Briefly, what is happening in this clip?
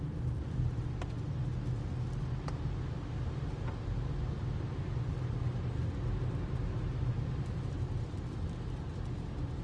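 Steady low rumble of a car's road and engine noise heard from inside the cabin, driving on a rain-wet freeway.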